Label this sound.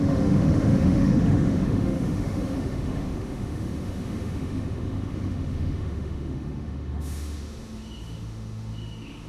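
train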